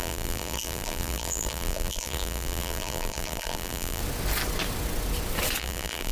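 Irregular light plastic clicks and taps as the propellers are unscrewed by hand from a DJI Phantom 1 quadcopter, the sharpest click about three and a half seconds in.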